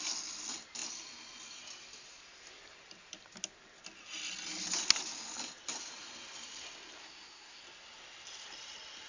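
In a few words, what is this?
marble run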